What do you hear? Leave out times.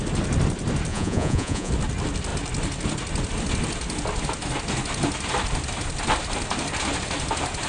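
Rock-crushing plant running: crusher and conveyors grinding stone, a continuous loud rattling and clattering din.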